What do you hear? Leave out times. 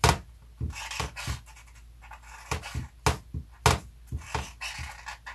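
Marker pen squeaking and scratching on stretched canvas in short, irregular strokes while lines are drawn over to thicken them; the tip is squeaky.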